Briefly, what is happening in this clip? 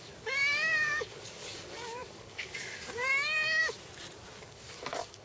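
A group of cats meowing.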